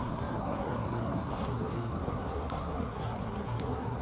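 Steady outdoor background noise: a low rumble with a faint, high-pitched insect trill that comes and goes, and one light click about two-thirds of the way through.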